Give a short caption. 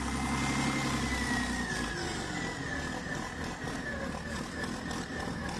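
Large diesel engine of a heavy-lift machine running hard.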